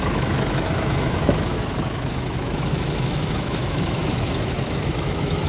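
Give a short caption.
Scania R450 tractor unit's 13-litre straight-six diesel idling steadily, with a few light clicks on top.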